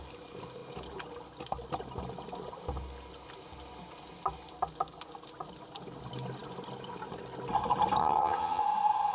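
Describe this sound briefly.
Underwater ambience with scattered sharp clicks and pops, and two louder bursts of rushing, bubbling noise.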